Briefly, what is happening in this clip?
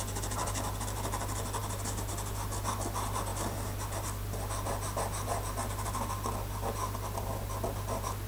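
A drawing pencil scratching across tinted paper in quick, short strokes.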